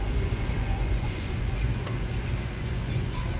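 A few faint metallic clicks and light scraping from hand work on a tractor's brake housing, over a steady low hum.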